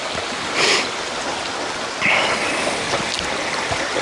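Forest stream running steadily, with a few short faint noises over it about a second in, just past two seconds, and a little after three seconds.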